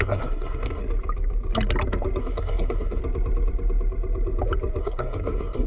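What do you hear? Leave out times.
Fishing boat's engine running steadily.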